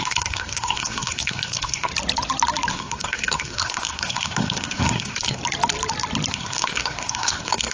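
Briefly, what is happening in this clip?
Shallow water running over stones: a constant patter of small splashes and drips over a steady rush, with an occasional deeper gurgle.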